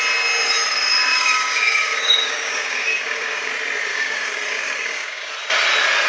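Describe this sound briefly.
Fein Slugger 14-inch carbide-tipped chop saw running and cutting through a thin-wall 3-inch 6061 aluminium tube.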